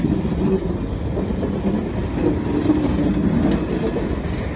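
SNCF passenger coaches rolling past close by: a steady low rumble of wheels on the rails, with a couple of sharp clicks.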